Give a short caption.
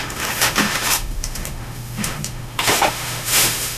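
Wrapped trading-card packs rustling and crinkling as they are handled and one is torn open, in several short bursts.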